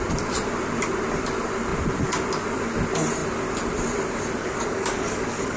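A small metal key tapping and scraping against a painted door and its lock as a toddler fumbles for the keyhole: light, irregular clicks and ticks.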